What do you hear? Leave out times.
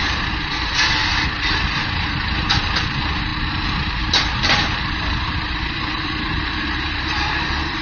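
Heavy diesel machinery running steadily while corn silage is loaded into a truck.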